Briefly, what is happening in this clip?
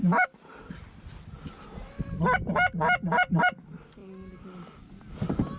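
Canada goose honks, loud and close: one long honk.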